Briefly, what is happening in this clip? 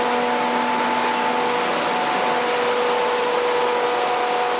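A 5XZ-5A grain seed gravity separator running: the blower fans and deck drive give a steady hum with a few overtones, over an even rushing hiss of air and grain moving across the vibrating deck.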